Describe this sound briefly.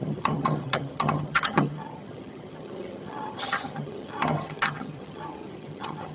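Ratchet of a torque wrench clicking in irregular runs as the hitch ball-mount bolts are tightened toward 150 ft-lb, with light metal clinks between strokes.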